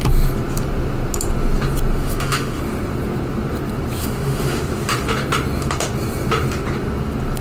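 Scattered, irregular clicks of a computer keyboard and mouse, over a low steady hum.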